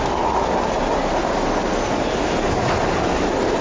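Curling stone sliding down the sheet after delivery, a steady low rumbling hiss heard over arena background noise.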